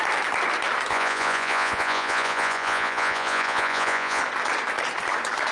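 Audience applauding: steady hand clapping from many people.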